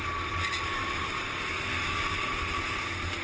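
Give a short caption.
Racing kart engine running at speed with rushing wind noise, heard onboard through a helmet-mounted camera.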